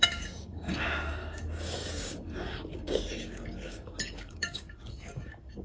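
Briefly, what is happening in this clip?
Forks and spoons clinking and scraping against ceramic plates.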